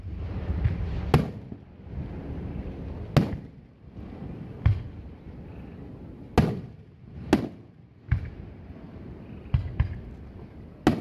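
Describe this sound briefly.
Aerial fireworks shells going off.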